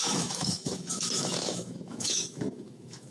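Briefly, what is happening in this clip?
Horizontal window blind slats clattering and knocking as they are pushed aside and handled.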